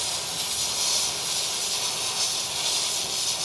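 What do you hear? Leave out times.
High-pressure washer jet blasting old crusted cement off a concrete floor: a loud, steady hiss of water spray striking the surface.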